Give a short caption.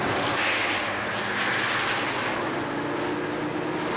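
Suzuki sport motorcycle engine running steadily at speed on a highway, with road and traffic noise under it.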